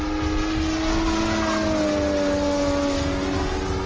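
Desert Aircraft DA-200 two-stroke petrol engine and propeller of a 41% CARF Extra 330 SC radio-control aerobatic plane, running at power as the plane flies past. The note swells to its loudest about two seconds in and then drops slightly in pitch.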